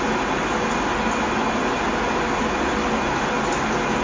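Steady hiss with a low hum underneath, even in level throughout, with no distinct knocks or impacts.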